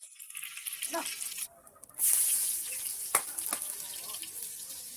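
Garlic frying in hot oil in a wok: a loud sizzle sets in about two and a half seconds in, with a couple of sharp pops from spattering oil, then slowly dies down as the oil settles around the garlic.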